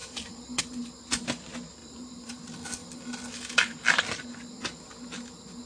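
Irregular sharp knocks of a machete blade striking a hand-held piece of bamboo. About three and a half seconds in comes a longer scraping rustle.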